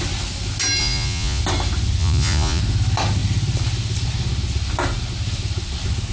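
A steel ladle stirring frying tomato chutney in a metal pan, scraping and striking the pan in about half a dozen sharp clinks. The first clink rings briefly. A low steady hum runs underneath.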